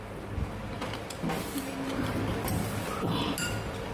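Chopsticks and a metal spoon clinking against a porcelain rice bowl as a child eats: a few light clinks, the last one near the end ringing briefly.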